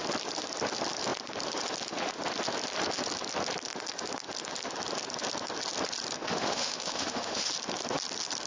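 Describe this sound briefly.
Strong wind buffeting the microphone of a camera on a motorcycle riding at freeway speed in rain: a loud, steady rushing noise that swells and dips in gusts, with no clear engine note.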